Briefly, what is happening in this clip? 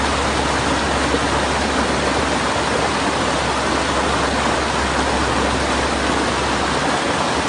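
Water rushing steadily down a rocky stream cascade.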